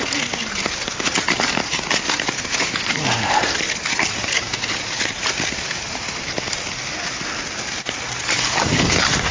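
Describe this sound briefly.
Nordic skate blades scraping and gliding over snow-dusted ice, a continuous crackling scrape with many small clicks.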